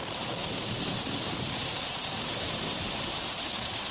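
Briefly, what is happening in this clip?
Heavy rain drumming on a car's roof and windshield, heard from inside the cabin while driving on a wet road, with a steady low rumble underneath.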